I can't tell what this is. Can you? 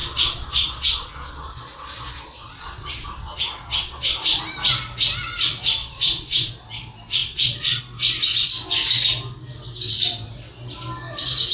Soundscapes > Nature
A large group of common swallows (hiruma rustica) at a farm in Apeldoorn, Netherlands.
rustica, hiruma, Swallows